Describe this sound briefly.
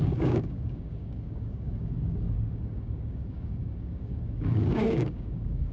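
Steady road and engine rumble of a car driving on a wet highway, heard from inside the cabin.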